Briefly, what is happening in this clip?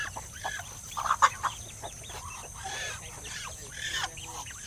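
Free-ranging chickens clucking and calling in short scattered calls, with roosters among them. A steady high drone runs underneath.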